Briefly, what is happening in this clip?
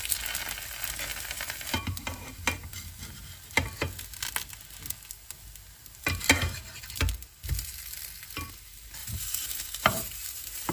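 Zucchini-potato pancakes sizzling in hot oil in a nonstick frying pan.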